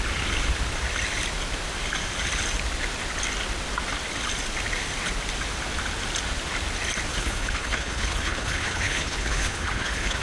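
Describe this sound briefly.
Kayak paddle dipping and pulling through calm sea water, with drips and small splashes scattered through, over a steady low rumble.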